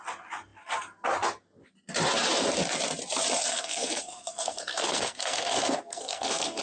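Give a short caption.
Rummaging through packaged food on a shelf: a few knocks and short rustles.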